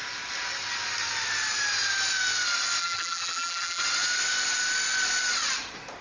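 Cordless drill running steadily for about six seconds while fastening a pad eye to a plastic kayak hull, its whine sagging slightly in pitch under load before it stops abruptly.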